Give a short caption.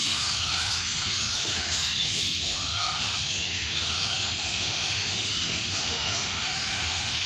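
Dense, continuous chatter of a large flock of birds calling as they gather to roost in trees at dusk.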